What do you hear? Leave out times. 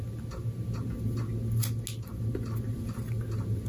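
Small fly-tying scissors snipping foam: a few light clicks.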